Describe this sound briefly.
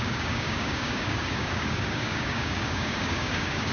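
Steady, loud rushing air noise, the ventilation of an indoor shooting range, with no gunshots.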